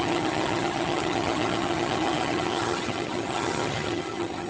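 Ford diesel engine of a monster truck idling steadily.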